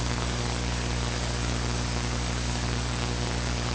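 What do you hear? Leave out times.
Steady electrical hum with a hiss over it and a thin high whine: noise in the recording itself, the sound problem that the uploader flags for this video.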